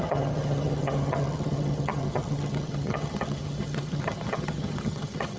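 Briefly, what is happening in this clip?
Irregular sharp ticks over a low steady hum. The ticks come closer together and fainter as the sound slowly fades out.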